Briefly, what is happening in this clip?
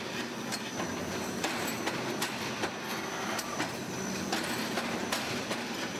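Gabion mesh machine running steadily, a loud, dense metallic clatter of rapid knocks and clicks as it twists wire into hexagonal mesh and winds it onto a roll.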